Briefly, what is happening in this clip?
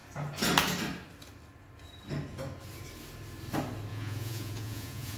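Irregular clicks and knocks of a thermal lunch jar's plastic lids and inner containers being opened, lifted out and handled, with a few louder knocks among them.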